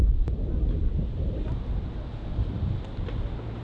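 Wind buffeting the microphone outdoors, an uneven low rumble with a couple of faint clicks.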